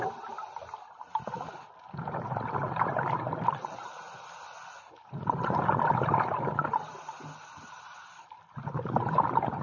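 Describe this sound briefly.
Scuba regulator exhaust bubbles.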